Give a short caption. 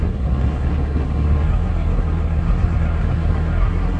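Heavy-equipment diesel engine running steadily.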